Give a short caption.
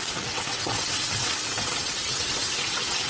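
Halved button mushrooms sizzling in hot oil in a non-stick frying pan as they are stirred, fried until they turn brown.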